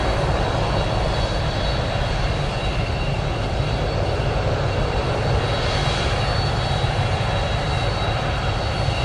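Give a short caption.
Airbus A310-304 MRTT's twin turbofan engines running at take-off power as the airliner begins its take-off roll: a steady broad jet rush with a high, even whine above it.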